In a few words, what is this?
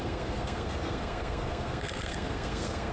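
street traffic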